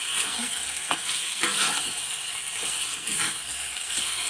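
Semolina and coconut frying in ghee in a metal kadhai, with a steady sizzle, while a spatula stirs and scrapes across the pan a few times.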